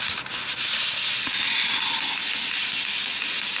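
Fingertips rubbing and pressing a freshly glued cardstock panel flat onto a card: a steady papery rubbing sound.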